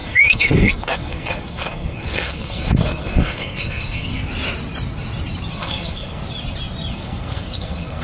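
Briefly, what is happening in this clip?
Birds chirping and trilling in the background.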